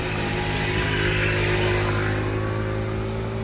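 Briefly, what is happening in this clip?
Inboard engine of an open canal boat running steadily at low speed, a deep even drone.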